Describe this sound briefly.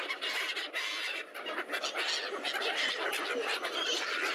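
A mixed flock of gulls and ducks calling over one another in a dense, continuous din of squealing gull cries and quacks, the birds crowding close at a feeding.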